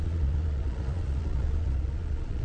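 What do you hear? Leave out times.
Sea Ray Sundancer cruiser under way: a steady low rumble of the boat running, with water rushing along the hull.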